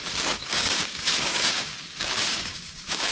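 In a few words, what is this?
leaf litter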